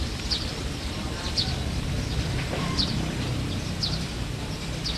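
A bird giving short, high chirps about once a second over a steady low rumble of outdoor background noise.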